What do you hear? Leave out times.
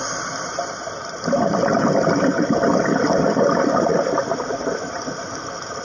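Water sound, as heard underwater or in a tank.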